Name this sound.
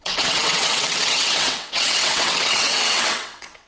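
impact driver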